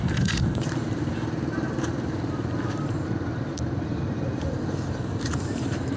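Steady low hum of a running motor vehicle engine, with a short louder bump of noise right at the start and a few faint clicks.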